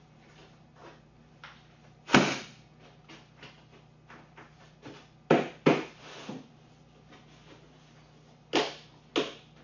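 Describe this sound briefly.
Laminate flooring planks being handled, set down and tapped into place: sharp, irregular knocks and clacks, a dozen or more spread unevenly, some in quick pairs.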